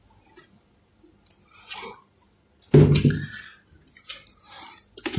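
A plastic toy ATM piggy bank being handled and set down on a table: one sharp knock about three seconds in, a smaller knock near the end, and faint rustling in between.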